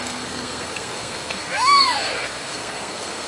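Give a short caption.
A cat meowing: a few faint short mews.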